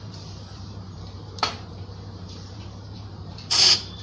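A short hiss from an aerosol deodorant can near the end, sprayed at a single layer of mask fabric as a stand-in for a sneeze. A single sharp click comes about one and a half seconds in, over a steady low hum.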